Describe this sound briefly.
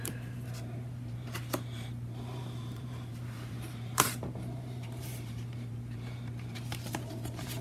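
Stiff printed paper cards being handled and flipped over.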